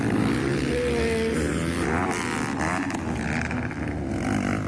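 Several motocross dirt bike engines revving, their notes rising and falling as the bikes accelerate and ease off over the jumps, overlapping one another.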